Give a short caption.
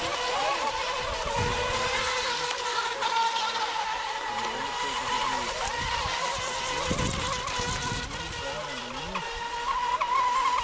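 Radio-controlled mono-hull racing boats running laps: a steady high-pitched motor whine over a hiss.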